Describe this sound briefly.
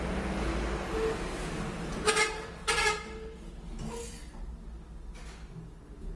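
Elevator car of a ThyssenKrupp machine-room-less traction lift with its doors open to a steady background of traffic-like noise. A short high beep sounds as the down button is pressed.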